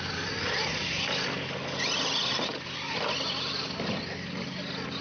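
Radio-controlled monster trucks racing on dirt: a high-pitched motor whine that rises and falls under full throttle, over a steady rush of tyres and dirt, with a couple of sharp knocks in the first half.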